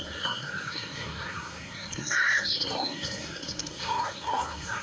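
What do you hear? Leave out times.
Birds calling in farmland trees.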